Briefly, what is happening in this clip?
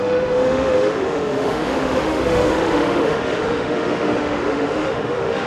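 Dirt super late model race cars' V8 engines at speed around the oval, a steady drone that wavers in pitch as the cars go through the turns.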